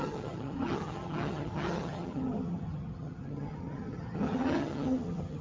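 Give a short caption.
Motorcycle engines revving and riding past, their pitch sweeping up and down several times.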